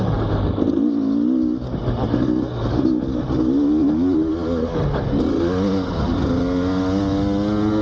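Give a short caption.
GasGas two-stroke motocross bike ridden hard, its engine note climbing and dropping again and again as it accelerates and backs off.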